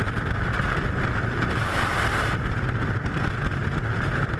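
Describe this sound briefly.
Freefall wind rushing loudly over the camera's microphone, a steady, dense rush of air.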